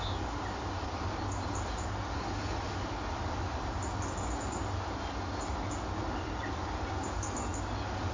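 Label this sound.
bird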